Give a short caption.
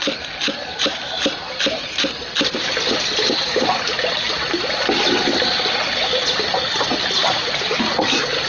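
Knife chopping green onions on a wooden chopping board.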